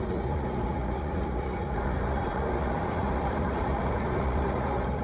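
Steady vehicle running noise: a loud, even rumble with faint steady whining tones over it.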